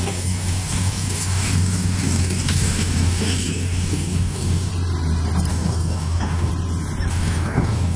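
An engine running at a steady speed: a low, even drone that holds constant throughout.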